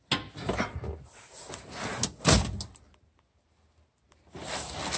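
A person climbing into a 1970 Chevelle SS: rustling and shuffling, with a loud thump about two and a half seconds in.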